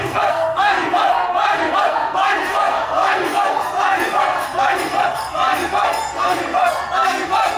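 Group of men chanting a devotional kirtan loudly in unison, in short rhythmic phrases about twice a second, over a steady percussion beat.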